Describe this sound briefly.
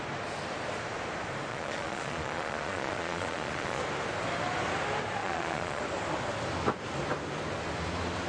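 City street traffic noise: a steady hum of passing vehicles.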